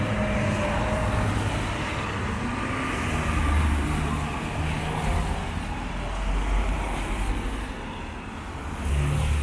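Rainy street ambience: a steady hiss of rain with a motor vehicle's engine rumbling close by, swelling a few times, most strongly around four seconds in and again near the end.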